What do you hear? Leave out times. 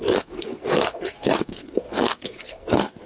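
Close-miked crunching and chewing of frozen shaved ice coated in matcha powder: a steady run of crisp, rapid crunches as each mouthful is bitten and broken up.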